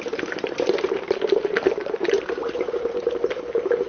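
Dry ice bubbling in warm water in a glass, a faint, steady fizzing with many small pops as the ice gives off the gas that makes the fog.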